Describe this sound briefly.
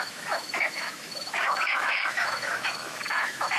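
A chorus of many frogs calling at night in rapid pulsed croaking trains that overlap and swell and fade in waves. A faint steady high tone runs beneath it.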